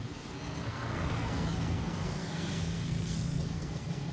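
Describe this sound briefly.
Road traffic.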